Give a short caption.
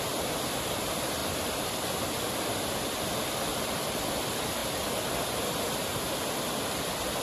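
Waterfall and its stream: water pouring and rushing steadily over rock ledges, an even rush with no change.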